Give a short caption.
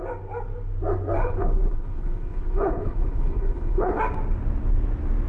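A dog barking in short barks: two quick runs of about three barks.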